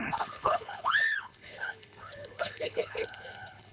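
People's voices calling out, with a high-pitched rising-and-falling squeal about a second in and a short held note near the end.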